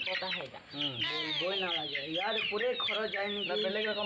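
Domestic chickens clucking, with chicks giving many short, high, falling peeps throughout.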